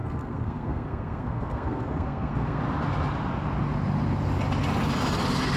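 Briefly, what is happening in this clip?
Passing road traffic: a few vehicles swell up and fade away one after another.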